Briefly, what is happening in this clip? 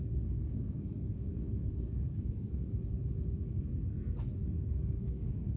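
Steady cabin noise inside an Airbus A320neo airliner descending on approach.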